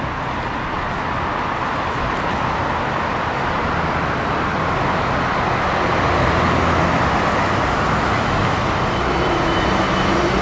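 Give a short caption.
Road traffic passing on the adjacent road: a steady rush of cars and tyres.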